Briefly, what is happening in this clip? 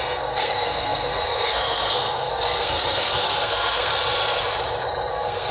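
Electric motors and gearboxes of an RC Volvo excavator running as it digs and loads dirt: a steady hum with higher whines that rise and fall as the arm and bucket move.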